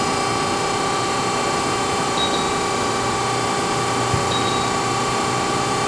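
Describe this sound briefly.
Steady machine hum from the press brake and shop, with several constant tones.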